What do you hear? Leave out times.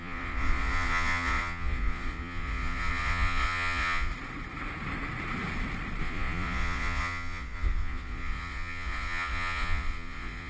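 Skis hissing and scraping over packed snow as a skier runs a slalom course, with wind rushing past a helmet or body-mounted GoPro in its housing.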